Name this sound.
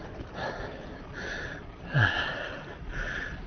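breathing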